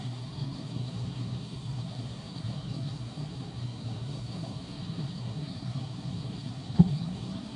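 Steady low electrical hum, with a single short thump about six and a half seconds in.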